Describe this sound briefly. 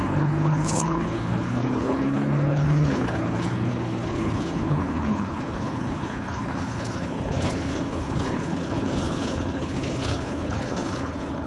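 Alexander Dennis Enviro200 bus engine heard on board, revving up and falling back again and again as the bus pulls away and slows. A rising and falling whine rides above the engine note. This distinctive sound has been fixed on most other E200s.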